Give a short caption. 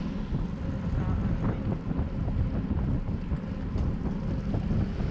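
Steady rush of wind and wet-road noise on a bicycle-mounted camera.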